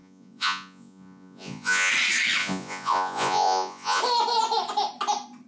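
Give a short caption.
Baby laughing in repeated bursts of hearty belly laughter.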